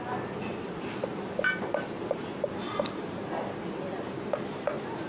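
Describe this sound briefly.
Steel cleaver chopping food against a metal pan.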